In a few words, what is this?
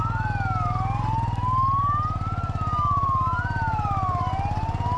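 siren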